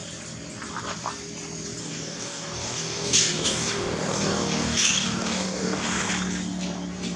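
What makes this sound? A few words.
vehicle engine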